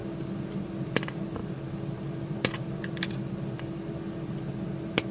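Small flush cutters snipping the wire leads of soldered components on a circuit board: a handful of faint, sharp clicks spread over a few seconds.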